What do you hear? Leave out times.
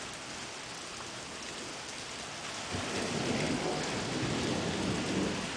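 Heavy thunderstorm rain falling steadily on wet streets, with rolling thunder.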